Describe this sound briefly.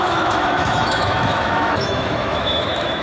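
Indoor volleyball rally on a hardwood gym court: sneakers squeaking on the floor and the ball being struck several times, in the echo of a large gym.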